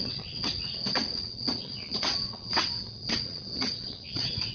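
Insect chorus with a steady, unbroken high-pitched trill, and faint rustling clicks about twice a second.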